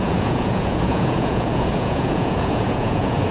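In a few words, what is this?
waterfall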